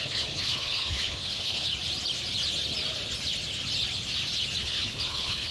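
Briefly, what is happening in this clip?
Farmyard ambience.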